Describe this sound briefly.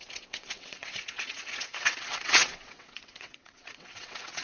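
Gift-wrapping paper being torn open and crinkled by a toddler's hands, in irregular rips and rustles.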